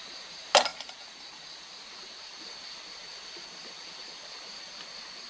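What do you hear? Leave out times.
Steady high chirring of night insects, such as crickets, with a faint rushing underneath. A few sharp knocks cut through it.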